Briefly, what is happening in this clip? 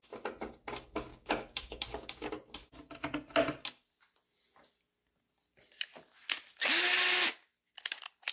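Power drill running in bursts.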